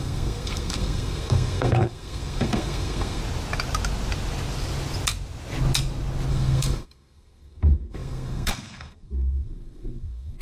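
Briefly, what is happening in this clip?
Scattered sharp knocks and clicks of a hard plastic bucket lid and a flare gun being handled, the gun being set into a hole in the sealed lid.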